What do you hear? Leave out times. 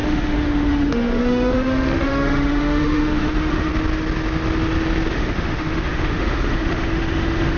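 Sport bike engine at high speed, heard onboard over wind noise.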